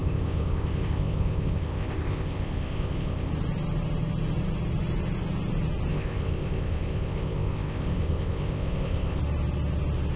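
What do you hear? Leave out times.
Cummins ISL8.9 diesel engine of an ADL Enviro500 MMC double-decker bus pulling hard up a slope, heard inside the upper-deck cabin as a steady drone with road noise. Its note shifts a few times along the way.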